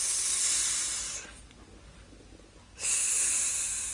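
A person saying the phoneme /s/ aloud as a long hissing 'sssss', twice, each held for well over a second, sounding out the letters 'ss'.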